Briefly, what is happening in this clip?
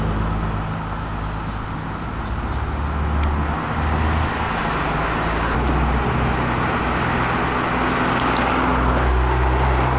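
Street traffic: car engines and tyre noise of cars driving past at low speed.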